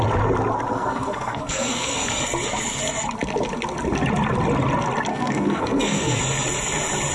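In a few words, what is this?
scuba regulator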